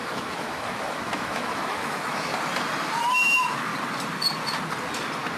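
Steady running noise of a 7.25-inch gauge miniature railway train, heard from aboard one of its open passenger carriages. A brief high-pitched tone comes about three and a half seconds in.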